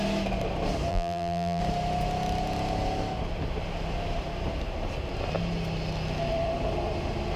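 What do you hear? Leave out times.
Race car engine heard from inside the stripped cabin, running hard on track. Its pitch climbs in long rises and drops back several times as the car accelerates and slows, over steady road and wind noise.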